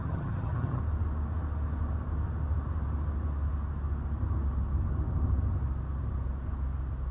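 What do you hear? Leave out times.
Car driving on a road: a low engine drone under tyre rumble.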